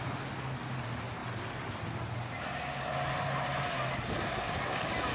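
Motorboat engines running steadily, with wind and water noise. About halfway through a higher whine joins and the sound grows louder, with a sharp knock near the end.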